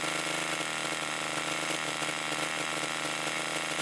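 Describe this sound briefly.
Picco .40 Skyward two-stroke model airplane glow engine running steadily and loudly with an even, high buzz. It is being run on nitro fuel to get the oil circulating.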